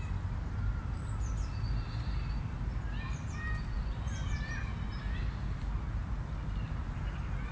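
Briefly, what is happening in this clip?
Small songbirds chirping and calling on and off, with short whistled notes, some sliding down in pitch, over a steady low rumble and a faint hiss.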